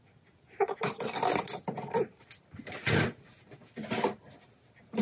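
Metal spoon clinking and scraping against a container: a quick run of sharp clinks about a second in, followed by a few separate duller knocks.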